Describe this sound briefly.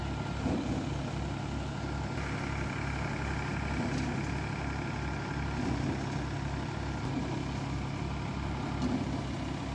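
New Holland 4710 tractor's three-cylinder diesel engine running steadily, driving a Dashmesh paddy thresher.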